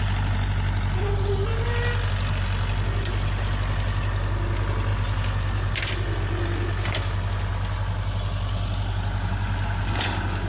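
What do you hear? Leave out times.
Compact cab tractor's diesel engine running steadily under load as it drives through scrub with a rear-mounted mulcher, a low, even drone.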